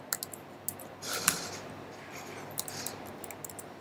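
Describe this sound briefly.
Sparse, irregular computer keyboard keystrokes.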